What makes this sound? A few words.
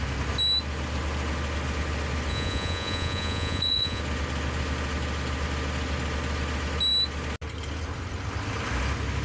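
bus engine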